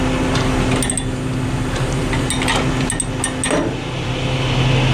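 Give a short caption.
An engine idling steadily, with scattered metallic clinks and clanks of tie-down chain and hardware as the excavator is chained to the trailer deck.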